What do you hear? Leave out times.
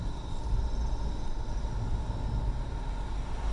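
Steady low road and engine rumble of a car driving, heard from inside the cabin.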